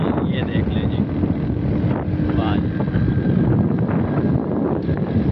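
Wind buffeting the microphone on a moving motorcycle, a loud, steady rush with the bike's engine running underneath.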